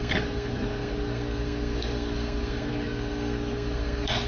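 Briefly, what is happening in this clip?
Steady low room hum with a few light plastic knocks as a clear plastic cup and enclosure are handled.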